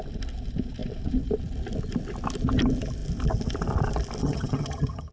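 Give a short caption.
Muffled underwater sound picked up by a camera in its waterproof housing during a freedive.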